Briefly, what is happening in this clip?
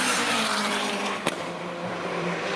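Ford Focus Mk2 Silhouette race car's 2.3-litre Duratec four-cylinder racing engine at full throttle as the car passes. The pitch drops as it goes by.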